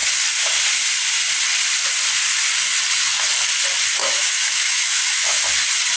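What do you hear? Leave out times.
Pork chops with onions and tomatoes sizzling steadily in an electric frying pan, with scattered clicks and scrapes of a fork and spatula turning and stirring them.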